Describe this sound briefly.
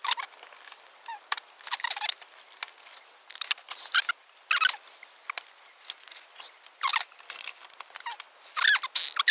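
Parts of a Sony DSR-370 camcorder being handled during disassembly.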